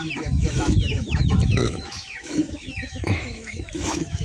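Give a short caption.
Chickens clucking in a farmyard.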